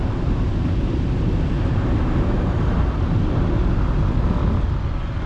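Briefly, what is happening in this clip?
A car driving along a road, heard from a camera mounted on its bonnet: a steady rumble of engine, tyres and wind on the microphone.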